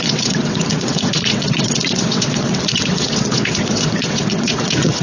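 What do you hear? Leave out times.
Water running out of a Mako Pro Skiff's open hull drain in a thin stream and splashing onto pavement, a steady patter of many small drips. It is water that had collected inside the hull, the sign of a water problem in the boat that the owner says needs fixing.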